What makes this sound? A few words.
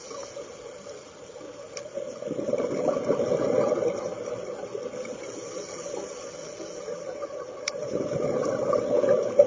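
scuba bubbles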